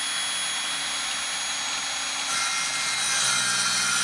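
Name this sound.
miter saw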